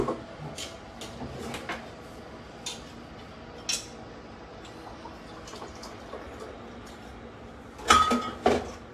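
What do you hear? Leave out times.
Kitchenware and glassware being handled: scattered light clinks and knocks.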